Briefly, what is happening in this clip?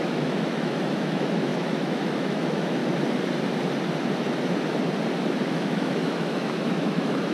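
Steady rushing of river water running over rocks in riffles and rapids.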